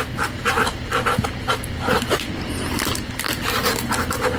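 Sharpie permanent marker writing on a white foam packing block: a quick series of faint, short scratchy strokes as the letters are drawn.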